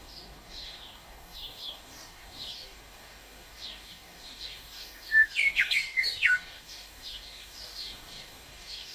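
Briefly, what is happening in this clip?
Bird chirping from the surrounding bush.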